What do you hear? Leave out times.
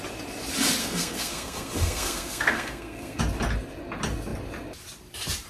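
A few soft knocks and bumps over a steady low hum, in the echo of a small bathroom.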